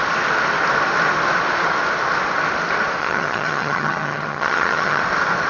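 Crowd applause, a steady even sound of many hands clapping, fairly faint.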